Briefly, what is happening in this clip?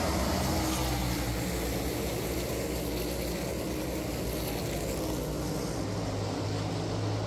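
A pack of NASCAR Cup Series stock cars' V8 engines running at racing speed around the track. The sound is loud and steady with a deep bass.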